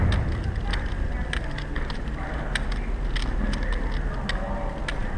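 Irregular plastic clicks and clacks of Rubik's cubes, a few a second, as the cubes are turned one-handed and caught while being passed back and forth. A low steady hum sits underneath.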